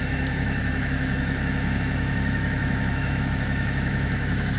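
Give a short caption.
New Holland Workmaster 40 compact tractor's diesel engine running steadily, heard from a distance.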